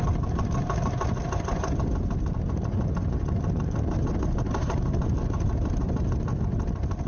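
Two-wheel walking tractor's single-cylinder diesel engine running steadily and loudly, its firing pulses fast and even.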